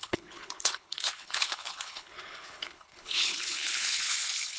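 Small plastic zip bag handled with light clicks and crinkles, then, about three seconds in, a steady rattling hiss lasting about two seconds as square acrylic diamond-painting drills are poured from the bag into a plastic drill tray.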